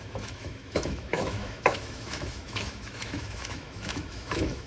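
Wooden spoon stirring and tossing shredded cabbage in a frying pan: faint, irregular taps and scrapes of the spoon against the pan.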